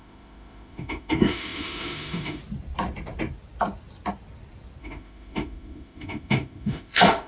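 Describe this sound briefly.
Wire cutters snipping the excess ends off freshly fitted steel guitar strings at the headstock.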